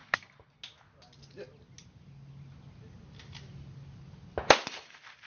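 Pistol fire at steel silhouette targets: a loud, sharp shot about four and a half seconds in. About half a second in, a short metallic ring from a steel target struck by the previous shot, with a few fainter cracks between.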